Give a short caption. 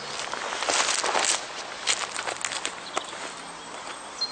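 Heavy canvas of a swag tent being handled.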